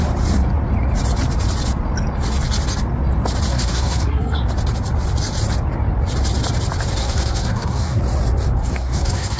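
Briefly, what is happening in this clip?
A paintbrush scrubbing a diluted biocide patio cleaner onto a concrete paving slab, a run of repeated scratchy strokes through most of the stretch.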